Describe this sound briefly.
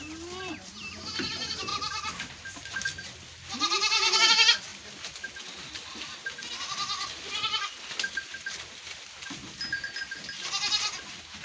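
Goats bleating again and again, several animals calling in turn with quavering, wavering bleats, some high and some lower.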